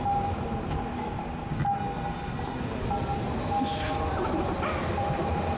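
Steady room noise in a hall, with a faint hum that comes and goes and a brief hiss about three and a half seconds in.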